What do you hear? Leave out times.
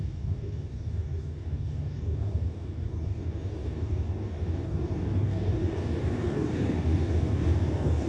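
Diesel-hauled express passenger train arriving.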